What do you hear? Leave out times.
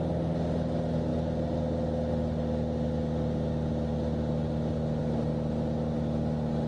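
Cessna 182's piston engine and propeller running steadily in flight, heard from inside the cabin as an even drone.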